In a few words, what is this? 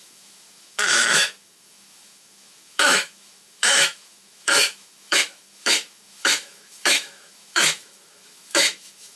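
beatboxing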